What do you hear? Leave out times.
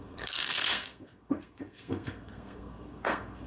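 A deck of tarot cards being shuffled by hand.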